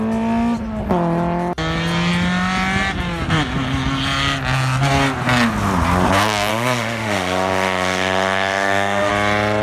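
Racing car engine at high revs under hard acceleration, changing gear: the pitch climbs, falls at each shift, dips and wavers in the middle, then climbs steadily again near the end.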